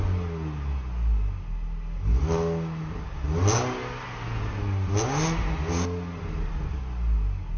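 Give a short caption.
A car engine revving again and again.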